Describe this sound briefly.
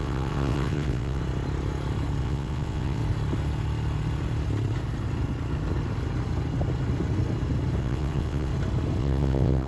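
Small off-road farm vehicle's engine running steadily as it drives over rough pasture.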